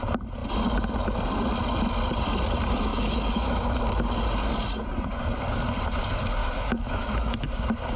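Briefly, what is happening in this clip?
Dog sled travelling along a packed snow trail: a steady rushing noise of the runners sliding over the snow, mixed with wind on the microphone.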